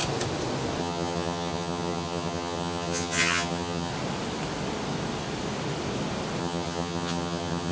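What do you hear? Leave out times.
Steady rushing noise of a commercial kitchen's ventilation.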